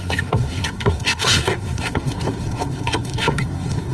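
Irregular sharp clicks, a few a second, from a hand screwdriver and screws working at the plastic glove box frame as the frame's screws are put back in, with a low steady hum underneath.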